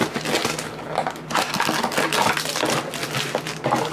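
Clear plastic shrink-wrap being torn off a sealed trading-card box and crumpled by hand: a busy, irregular crinkling and crackling.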